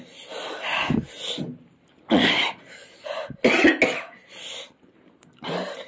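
Harsh coughing and throat clearing in several short bursts, the loudest about two and three and a half seconds in: a reaction to the burn of an extremely spicy chip.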